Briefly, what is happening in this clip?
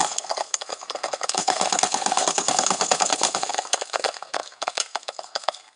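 Belt-fed machine gun firing from a vehicle turret.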